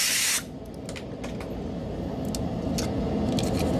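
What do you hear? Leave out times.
Small plastic clicks and taps as a computer mouse's shell and parts are handled during disassembly, over a steady low background hum.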